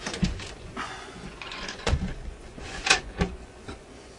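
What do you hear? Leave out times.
Irregular clicks, knocks and clatter from hands handling a wooden radio-phonograph cabinet and its record-player mechanism, with a few louder thuds among them.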